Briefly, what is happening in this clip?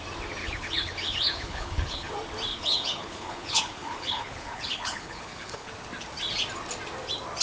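Crimson rosellas calling: many short high chirps and whistles.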